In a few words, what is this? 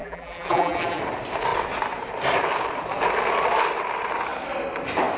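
paintball marker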